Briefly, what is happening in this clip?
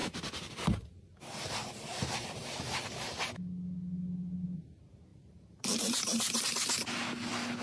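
Cleaning of rubber car floor liners in short, abruptly cut pieces.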